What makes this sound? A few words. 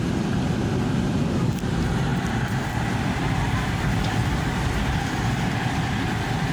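vehicle engine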